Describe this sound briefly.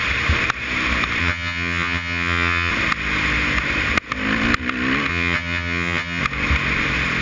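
Honda CRF450R dirt bike's single-cylinder four-stroke engine running under way, its pitch rising and falling with throttle and gear changes.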